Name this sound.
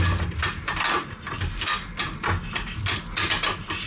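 drill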